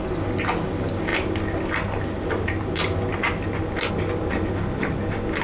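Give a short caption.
Close-up chewing of a mouthful of shawarma.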